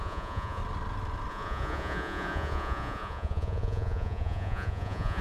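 Hero Xpulse 200's single-cylinder engine running at low speed on a muddy dirt trail, revving up about two seconds in and easing back off about a second later.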